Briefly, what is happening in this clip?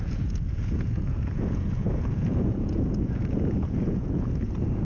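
Wind rushing over the microphone of a GoPro on a mountain bike descending a dirt forest trail at speed, with scattered sharp clicks and rattles from the bike over the rough ground.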